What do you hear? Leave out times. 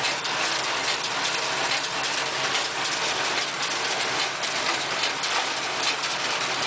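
MB Trac 900 Turbo tractor's diesel engine running steadily under load, driving a New Holland 276 small square baler through the PTO while it bales barley straw, with the baler's mechanism clattering. Heard from inside the tractor cab.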